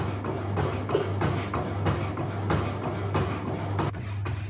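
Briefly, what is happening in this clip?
Power hacksaw cutting through 50 mm 4140 steel round bar: a steady motor hum under the rasping, scraping strokes of the blade.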